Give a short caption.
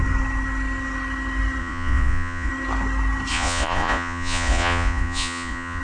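Steady electrical hum with a thin whine.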